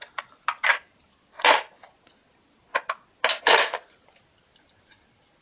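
Hard plastic pieces of a dog treat puzzle board clicking and clacking as a small dog noses at its cones and levers: a few light clicks, a loud clack about one and a half seconds in, and a quick clatter of knocks just before four seconds in.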